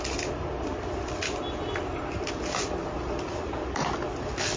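Dry coconut husk being torn off by hand: scattered short scratchy tearing and crackling sounds, with a sharper crack about four seconds in.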